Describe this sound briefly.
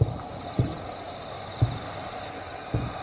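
Distant aerial firework shells bursting.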